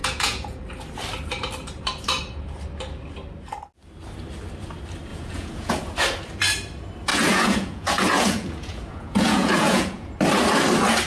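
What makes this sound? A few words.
trowel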